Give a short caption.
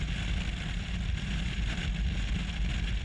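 Touring motorcycle at steady highway speed, heard from the rider's position: an even rush of wind and road noise over a constant low rumble, with wind on the camera's microphone.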